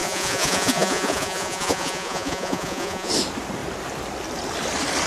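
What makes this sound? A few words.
ocean waves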